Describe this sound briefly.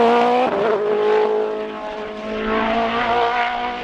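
Hill-climb racing cars driving hard up the course, engines revving high and dropping repeatedly through gear changes.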